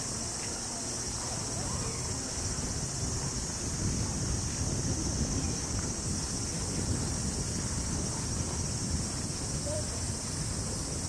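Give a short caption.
A chorus of cicadas giving a steady high-pitched buzz that does not let up, with faint people's voices underneath.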